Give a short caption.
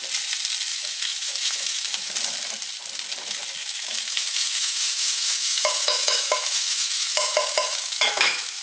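Kimchi fried rice sizzling in a frying pan while it is stirred and scraped with a slotted plastic spatula, a steady hiss under irregular scraping strokes.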